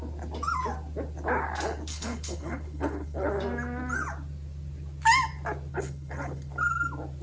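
Two-week-old Labrador puppies whimpering and crying in short squeals as they squirm over one another, with a sharp high squeal about five and a half seconds in. A steady low hum runs underneath.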